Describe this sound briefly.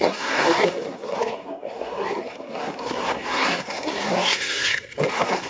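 Electric radio-controlled monster truck driving on dirt.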